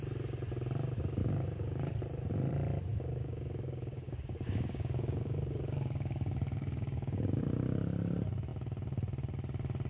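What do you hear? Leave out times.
Large coach's diesel engine running steadily under load as the bus crawls up a steep, rough dirt climb.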